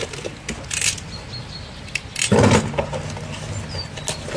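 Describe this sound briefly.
A small cardboard parcel being cut open and unpacked by hand: tape slit, flaps pulled open, cardboard scraping and rustling.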